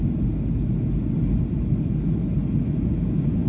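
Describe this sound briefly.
Steady low rumble inside the cabin of a Boeing 737-800 in flight: its CFM56-7B engines and the airflow, heard from a window seat over the wing as the jet descends.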